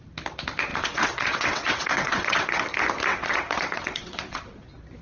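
Applause from a small audience, with loud, distinct claps close by. It starts about half a second in and dies away after about four seconds.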